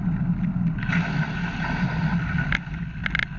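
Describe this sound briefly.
Steady wind rumble and tyre noise from a bicycle ride, picked up by a bike-mounted action camera.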